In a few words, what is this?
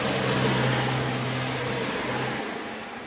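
motor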